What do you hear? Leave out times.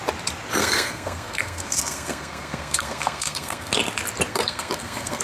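Close-miked biting and chewing of crispy fried chicken: many sharp crunches and wet mouth clicks, with a few louder bites scattered through.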